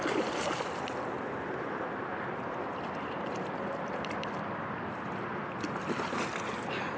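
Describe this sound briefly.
A hooked fish splashing at the water's surface as it is brought into a landing net.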